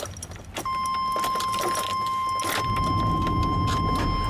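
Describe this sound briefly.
Keys jangling in a van's ignition.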